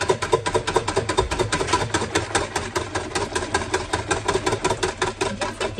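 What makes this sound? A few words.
whisk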